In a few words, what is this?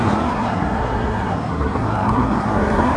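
traffic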